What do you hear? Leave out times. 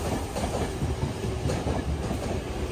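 Tobu Railway electric train running through the station: a steady loud rumble with wheels clattering rhythmically over the rail joints.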